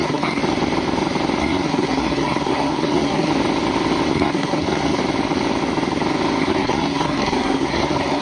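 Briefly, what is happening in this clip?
Mercury outboard engine running steadily. Its stator output is being measured under way, and the owner takes it to be too weak to fire the ignition coils: a failing stator.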